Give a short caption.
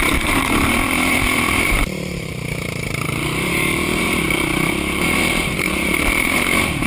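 Dirt bike engine revving up and down as it rides a rough trail, with rattles and knocks from the bike over bumps, heard close through a handlebar-mounted camera.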